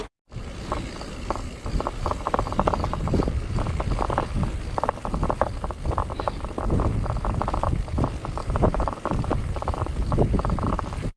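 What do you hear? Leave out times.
Wind buffeting the microphone of a handlebar-mounted action camera on a moving bicycle, over a steady tyre rumble with many small rattles from the bike on a rough road surface.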